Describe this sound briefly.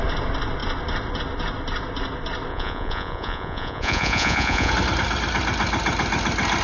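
The single-cylinder diesel engine of a Mahindra Yuvraj 215 tractor running and revving, with a dense, even firing beat.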